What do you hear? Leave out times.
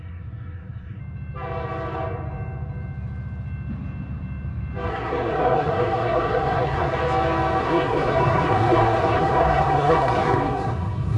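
Diesel freight locomotive air horn.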